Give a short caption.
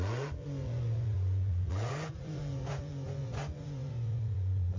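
Mitsubishi Pajero's 3.8-litre V6 revved repeatedly at a standstill through a new stainless-steel exhaust built to sound close to stock: about eight throttle blips, the engine note rising and falling each time, the first few long and the later ones short and sharp.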